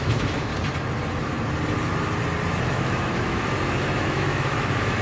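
Old bus's engine running steadily as the bus drives along, heard from inside the cab: a loud, low hum with road noise.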